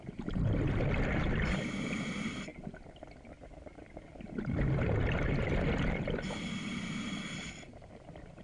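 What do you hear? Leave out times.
Scuba diver breathing through a regulator underwater.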